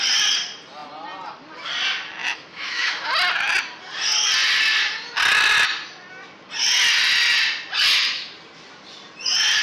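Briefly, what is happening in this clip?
Parrots calling.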